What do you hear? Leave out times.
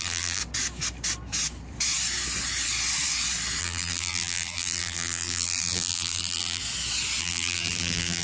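Airless spray gun hissing steadily as it sprays elastomeric roof coating, with a low hum underneath.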